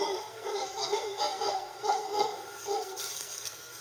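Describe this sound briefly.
Mantled howler monkeys calling in the canopy.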